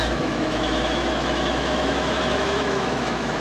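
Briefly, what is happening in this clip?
Cummins 220 six-cylinder diesel in a vintage Atkinson truck chassis running under way, its speed rising and falling again and again as it is driven through the gears. A handful of sharp knocks stand out above it.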